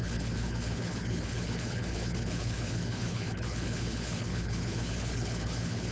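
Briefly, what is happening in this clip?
A steady low hum or rumble, like a motor running, holding an even level throughout.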